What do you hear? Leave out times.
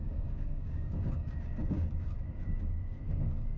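Cabin sound of a JR Shikoku 8600-series electric train under way: a steady low rumble with scattered rail clicks, and the traction motors' whine rising slowly in pitch through several tones as the train gathers speed.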